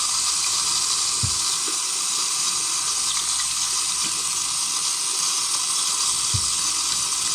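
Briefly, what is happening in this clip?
Bathroom sink tap running steadily while a face is rinsed under it, with a few low knocks along the way.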